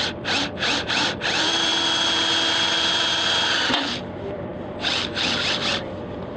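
Cordless drill boring the end-stop holes through a Harken Battcar track. Several short trigger bursts, then a steady run of about two and a half seconds that stops abruptly, then a few more short bursts.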